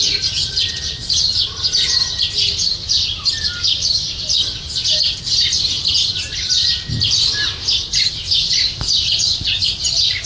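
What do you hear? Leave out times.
Morning chorus of many small birds chirping without pause: a dense run of rapid high chirps, with scattered lower calls among them.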